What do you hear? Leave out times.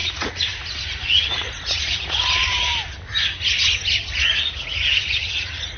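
Myna birds chirping and calling.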